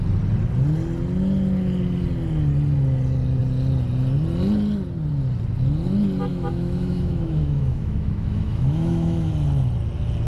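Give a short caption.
Sports car engines idling with a steady low hum.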